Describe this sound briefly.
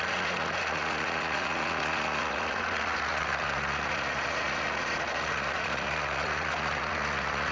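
Suzuki V-Strom 650's V-twin engine running at steady road speed.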